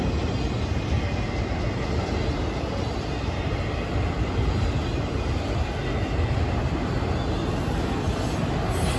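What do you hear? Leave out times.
Freight train autorack cars rolling steadily past, their steel wheels rumbling and clattering over the rail joints.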